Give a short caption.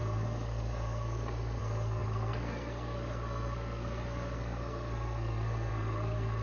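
Diesel engines of a JCB 3DX backhoe loader and a Mahindra 475 DI tractor running steadily.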